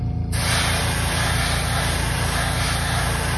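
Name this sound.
airbrush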